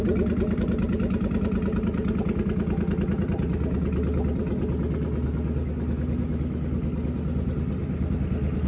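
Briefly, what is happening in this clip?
Motorcycle engine idling steadily.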